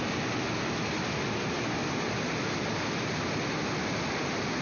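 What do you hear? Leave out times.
Wheat flour mill machinery (roller mills, sifters and pneumatic fans) running on a trial run, a loud steady roar that does not change. The rolls of the first roller mill have not yet been engaged.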